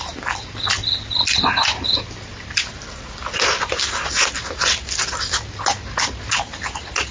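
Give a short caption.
Close-up eating sounds of a man eating rice and chicken curry by hand: wet chewing and lip-smacking clicks with occasional crunches.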